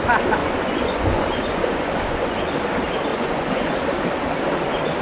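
Steady rush of a fast-flowing stream swollen by heavy rain, with a constant high-pitched drone of crickets over it and a few brief bird chirps near the start.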